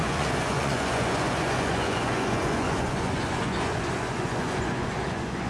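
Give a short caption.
Heavy diesel tractor-trailer trucks passing close by one after another: engines running and big tyres rolling on the road.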